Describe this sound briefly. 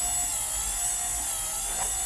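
Car windscreen wiper motor driving an electric bench vise, its jaws closing.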